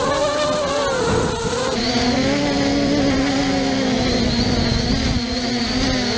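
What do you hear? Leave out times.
MJX Bugs 2W quadcopter's brushless motors and propellers buzzing, heard close from the camera mounted on the drone. The pitch wavers up and down continuously as the throttle changes.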